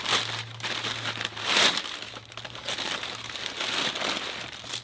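Packing paper crumpling and rustling in uneven bursts as it is pulled off and pushed aside to unwrap an item from a box.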